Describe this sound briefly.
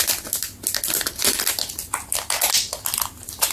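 Plastic bag crinkling and tearing as it is worked open by hand: a dense run of irregular crackles.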